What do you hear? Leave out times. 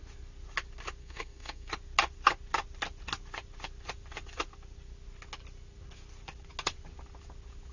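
A tarot deck being shuffled by hand.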